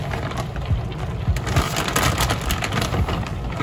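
Crackling and rustling of shredded cheddar cheese being shaken out of a plastic bag into a pot of hot milk, a patter of many small ticks.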